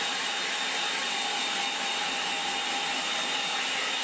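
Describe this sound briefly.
Handheld electric hair dryer blowing loudly and steadily, with a faint high whine over the rush of air. It is drying wet watercolour paint on paper.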